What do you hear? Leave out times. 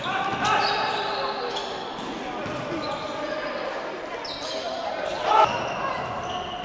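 Basketball game in an echoing sports hall: the ball bouncing on the court and players' voices calling out.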